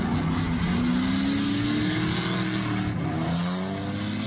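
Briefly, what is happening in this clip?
Two drift cars, a Nissan S-chassis and a Fox-body Mustang, sliding in tandem with their engines revving hard, the pitch rising and falling as the throttle is worked, over continuous tyre squeal and skidding.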